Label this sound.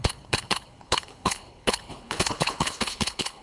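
airsoft pistol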